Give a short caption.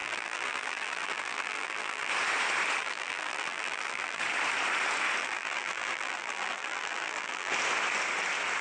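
Large crowd standing and applauding, a long unbroken round of clapping that stays steady throughout.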